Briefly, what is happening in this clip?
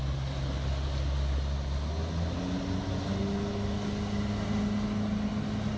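Yamaha outboard motor on a cuddy-cabin motorboat running at speed as the boat passes and heads away.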